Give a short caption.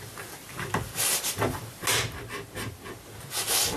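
Irregular knocks, clicks and short rustles of hand work as a clamp is fitted onto a small wooden box on a tabletop.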